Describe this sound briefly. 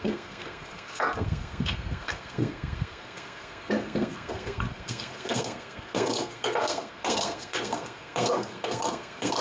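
Knife chopping food on a wooden surface.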